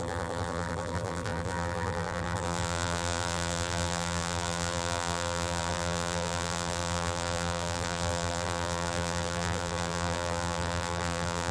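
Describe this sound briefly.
An engine or motor-driven machine running steadily with a low hum.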